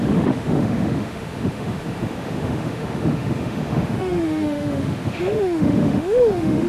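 Low rumble of wind buffeting an old camcorder's microphone, with children's voices calling out in long, wavering, rising-and-falling cries about halfway through.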